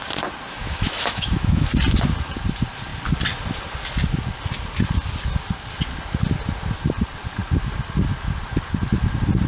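Hand-held camera handling noise: irregular low thumps and bumps with a few sharp clicks and light rustling as the camera moves about.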